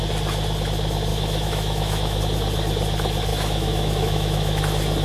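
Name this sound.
engine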